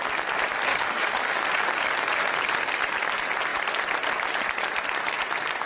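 An audience applauding in a large hall: many people clapping together, steady throughout and dying away near the end.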